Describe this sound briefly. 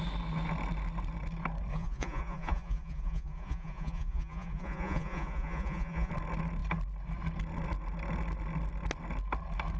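Wind buffeting the mountain bike's camera microphone as a steady rumble, with the rattles and knocks of the bike bouncing over a dirt trail.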